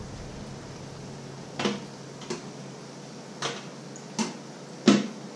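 Five sharp clacks of metal kitchenware, a ridged grill tray and a steamer basket being handled, with the last the loudest. Under them runs a steady hiss of potato fritters frying in a pan of oil.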